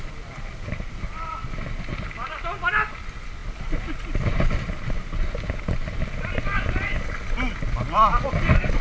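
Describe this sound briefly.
Mountain bike ridden over a rough dirt and stone trail, heard through a chest-mounted GoPro Hero 3: a steady low rumble of wind and tyres on the ground, with frequent rattling knocks from the bike over bumps.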